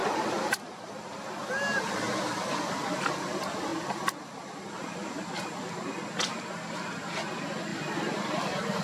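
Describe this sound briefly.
Steady outdoor background noise.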